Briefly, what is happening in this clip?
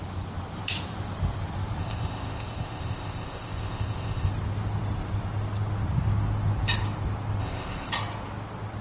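Scattered sharp metallic clicks, about fifteen at irregular intervals, from a hand-cranked winch being worked to haul up a tower on a rope. Steady high-pitched insect chirring runs underneath.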